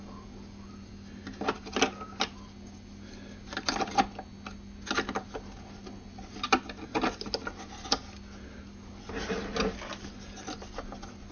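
Hard plastic parts of a vacuum cleaner's blower housing being handled, with a round plastic tube worked against its square outlet: scattered clicks, taps and scrapes in small clusters.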